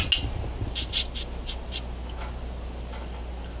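A person making mouth clicks and kissing squeaks to call a dog: two quick clicks, then about a second in a run of five short, high-pitched squeaks.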